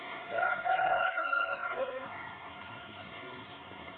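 A rooster crowing once, about half a second in: one long call of about a second and a half that drops in pitch at the end, over faint background hiss.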